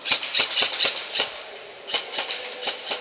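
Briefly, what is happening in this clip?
Sharp clicks and knocks ringing in a large hard-floored hall.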